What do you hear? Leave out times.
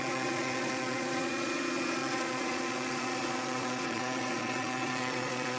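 Porter-Cable benchtop jointer running with a steady, high-pitched motor whine; the pitch dips slightly several times as a board is pushed across the cutterhead.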